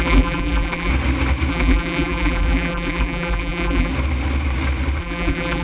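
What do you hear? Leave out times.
Ultralight aircraft in flight: a loud, steady low drone.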